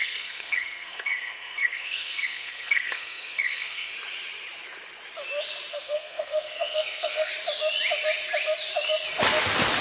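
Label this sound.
birds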